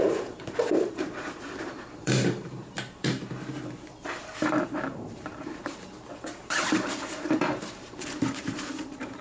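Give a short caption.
A thin plastic sheet rolled into a cone by hand.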